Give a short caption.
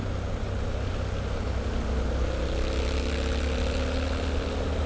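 Triumph Street Scrambler's 900 cc parallel-twin engine running through a Zard slip-on exhaust while the bike is ridden, with a steady deep exhaust note.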